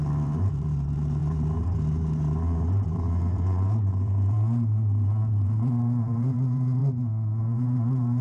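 Off-road motorcycle's engine running hard under way, its pitch stepping up and down several times with throttle and gear changes, picked up close from a handlebar-mounted camera.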